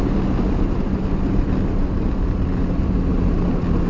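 Yamaha Tracer 9 GT's inline three-cylinder engine running at a steady cruising speed, an even drone, with wind rumble on the microphone.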